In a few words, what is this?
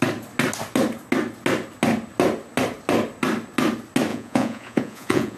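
knife on pot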